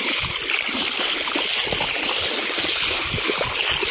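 Legs wading through shallow river water while hauling a drag net, giving a steady irregular splashing and swishing.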